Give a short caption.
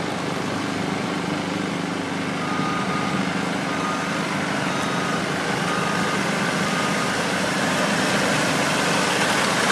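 Skid-steer loader's engine running steadily under load as its bucket pushes floodwater, with water rushing against the bucket.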